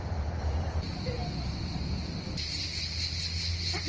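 Insects chirring steadily in a high, pulsing drone, growing louder suddenly about two and a half seconds in.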